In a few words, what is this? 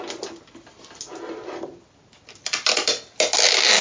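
packing tape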